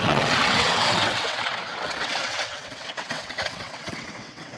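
A sled rushing and scraping down an icy snow slide, with small knocks and rattles as it runs over the ice. The noise starts loud and fades gradually as the run goes on.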